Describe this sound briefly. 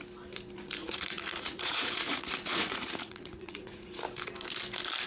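Foil baseball card pack wrappers being torn open and crinkled by hand, in repeated bursts of rustling with short pauses between.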